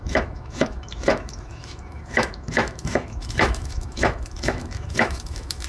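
Chef's knife chopping onion on a wooden cutting board: about ten sharp knocks of the blade striking the board, irregularly spaced.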